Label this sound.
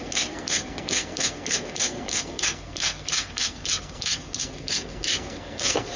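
spray bottle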